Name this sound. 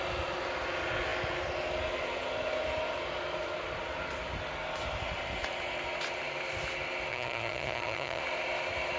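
machine motor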